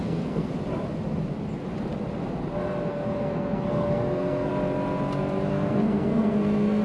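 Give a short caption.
Modified Subaru BRZ flat-four engine with a catless exhaust, unequal-length header and aftermarket intake, held at high rpm under hard acceleration, heard from inside the cabin over road noise.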